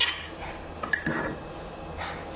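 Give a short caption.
Metal spoon clinking against a ceramic plate while scooping fried rice: several sharp clinks with a short ring.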